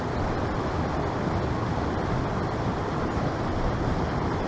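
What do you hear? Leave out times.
Vanquish VS4-10 Phoenix RC rock crawler working over rocks and dead branches: scattered clicks and knocks of its tyres and chassis against wood and stone, with a brief faint motor whine.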